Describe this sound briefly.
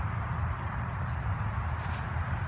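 Dry leaves rustling and crunching underfoot as someone walks steadily along the path.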